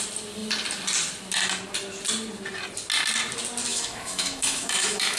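Oware seeds clicking and clattering against the wooden board and each other as a player picks them up and sows them pit by pit, in a string of irregular clicks.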